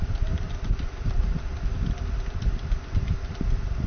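A low, uneven rumble of background noise on the microphone, with faint keyboard key clicks over it as text is typed.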